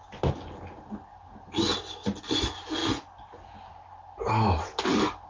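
A man making sharp breathy and throaty noises, not words, as he reacts to a hard sesame brittle he dislikes. There is a click under half a second in, then a cluster of quick noisy bursts about one and a half seconds in, then two short voiced grunts near the end.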